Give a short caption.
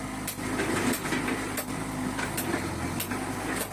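Old Airman AX30 mini excavator's diesel engine running steadily as it works, with frequent irregular clanks and knocks of scrap iron being moved by the bucket.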